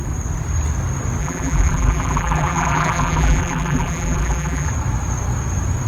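Crickets trilling steadily in a single high, unbroken tone, over a low rumble. A soft rush of noise swells and fades in the middle.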